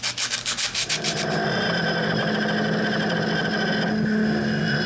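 Fingers rubbing quickly over a freshly carved hardwood piece, then, a little under one and a half seconds in, an X-Carve CNC's spindle running steadily with its bit cutting into plywood.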